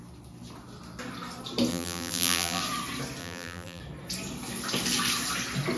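Tap water running into a bathroom sink, starting about one and a half seconds in, with irregular splashing as water is scooped up and rinsed off a soapy face.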